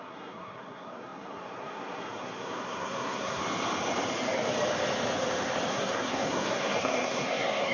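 Eurobahn Stadler FLIRT electric multiple unit passing by on the line: rail and wheel noise builds to its loudest about halfway through and then starts to fade as the train moves off, with a faint steady whine.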